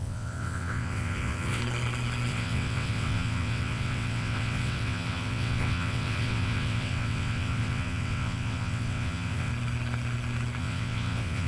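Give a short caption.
Peter Davey heater running on mains power, drawing about 7.5 amps.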